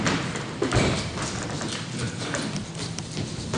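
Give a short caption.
A run of irregular thumps and taps.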